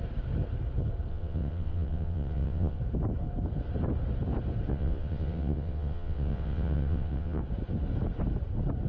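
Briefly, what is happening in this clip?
Wind rushing over the microphone of a camera on a moving road bike, mixed with tyre noise on the asphalt: a steady, rumbling hiss.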